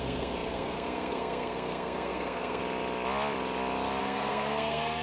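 Riding lawn mower engine running steadily, its pitch dipping sharply and recovering about three seconds in, then rising slightly toward the end.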